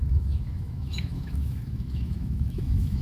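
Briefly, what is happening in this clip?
Light rustling and crunching as someone walks over dry straw mulch, under a steady low rumble of wind or handling on the microphone, with a few faint short bird chirps.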